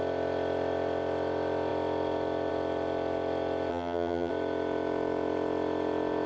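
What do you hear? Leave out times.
A steady machine hum made of many even tones, from workshop machinery running.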